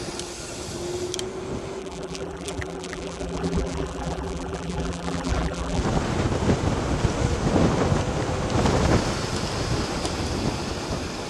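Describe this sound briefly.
Heavy wind buffeting on the microphone during a fast mountain-bike descent on asphalt, with steady tyre rumble and frequent sharp knocks from bumps in the road.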